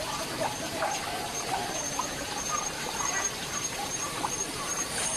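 Tropical forest ambience: a high insect buzz pulsing at an even rate, with scattered short bird chirps. A second, steady high insect drone joins about four and a half seconds in, and a single sharp click comes just before the end.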